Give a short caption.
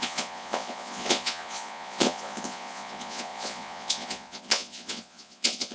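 Irregular sharp plastic clicks and snaps from an HP Pavilion x360 laptop keyboard's retaining clips as it is pried up from the deck with a plastic wedge tool.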